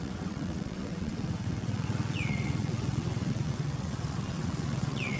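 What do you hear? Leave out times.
Outdoor ambience: a steady low rumble.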